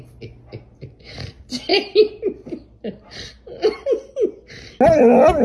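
Short, repeated bursts of a person laughing, then, about four and a half seconds in, a husky's loud howl-like 'talking' cuts in, its pitch wavering up and down.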